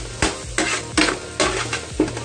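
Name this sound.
stirring in pan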